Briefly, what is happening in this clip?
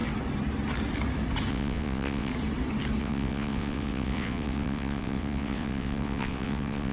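Steady low hum of a 2018 BMW X3 xDrive30i idling, with a few faint footstep-like clicks at irregular intervals.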